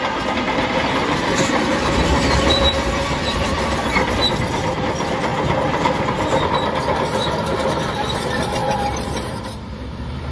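Crawler bulldozer working: its diesel engine running under load with the clatter of steel tracks, dropping off briefly about nine seconds in.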